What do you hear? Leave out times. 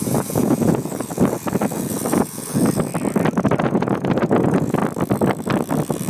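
Wind buffeting the microphone aboard a boat under way in rough water, a dense, irregular crackling rush over the running boat and the slap of the sea.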